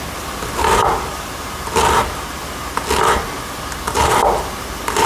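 Chef's knife slicing red cabbage into thin shreds on a wooden cutting board: a short crisp cut about once a second.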